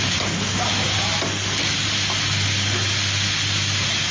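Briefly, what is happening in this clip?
Automatic saw-blade tooth brazing machine running, heating a carbide tip onto a circular saw blade tooth: a steady hiss over a low hum, with frequent small mechanical clicks.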